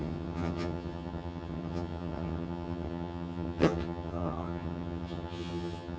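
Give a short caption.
Steady hum of the space station module's ventilation fans.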